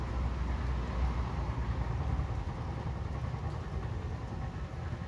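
Steady rainfall hiss with a low rumble underneath that fades from about halfway through.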